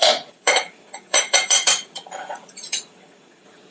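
Metal spoons clinking against a glass jar as sauce is scooped out: a quick run of bright, ringing clinks about a second in, then a few fainter taps.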